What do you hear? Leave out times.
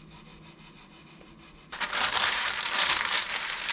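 A metal spoon mixing a mashed potato and tuna mixture in a stainless steel bowl: scraping with scattered knocks and clicks against the bowl.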